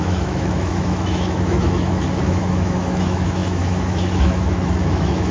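Automatic fried rice machine running: a steady hum and rush from its motors and gas burners, with its metal stirring arms scraping faintly against the steel woks a few times.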